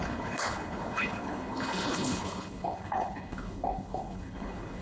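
Thick cooked toor dal scraped out of a small enamel pot with a wooden spatula and sliding into a pan of sambar: soft wet pouring, with a few light knocks and short ringing scrapes of the spatula against the pot.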